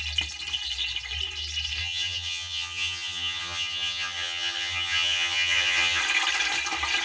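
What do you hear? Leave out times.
A steady hiss from a pot heating over a wood fire.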